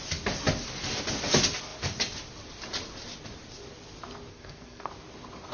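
Springer spaniel puppy scrambling onto a leatherette dog bed beside a stuffed toy: a quick run of scuffs, rustles and claw clicks, loudest about one and a half seconds in, then only faint rustling.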